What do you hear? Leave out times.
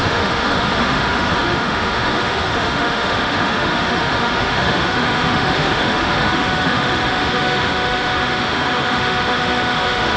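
Model airplane motor and propeller running steadily, picked up by the onboard camera, as a whine of several tones over a constant rushing noise.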